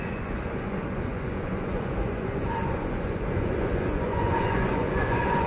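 D12E diesel locomotive pulling a D11H, approaching from out of sight: a faint low rumble that slowly grows louder, with faint steady tones coming in from about halfway.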